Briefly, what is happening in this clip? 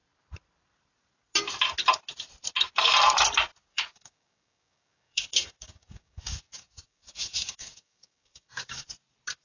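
Hand ratchet with a socket clicking as a bolt is turned on the transmission housing.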